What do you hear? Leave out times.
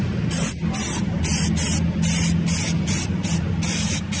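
Aerosol spray-paint can hissing in many short bursts with brief pauses between them.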